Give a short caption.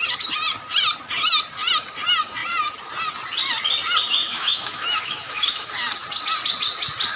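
Small birds chirping.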